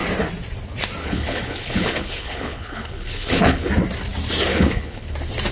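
Rustling and light handling noises from packing materials being worked by hand, with a louder burst just past halfway.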